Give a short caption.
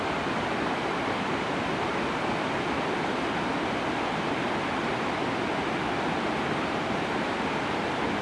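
Rocky mountain stream rushing over stones: a loud, steady rush of water.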